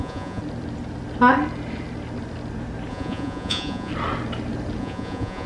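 A steady low hum fills a quiet kitchen. A man gives a short "huh" about one and a half seconds in, and there is a brief click near the four-second mark.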